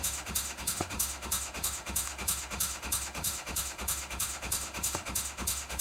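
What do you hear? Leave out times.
Single-cylinder vertical A-frame model true diesel engine, burning a kerosene and lamp-oil mix, running steadily with a sharp, fast, even firing beat.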